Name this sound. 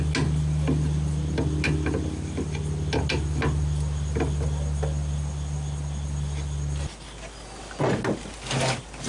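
machine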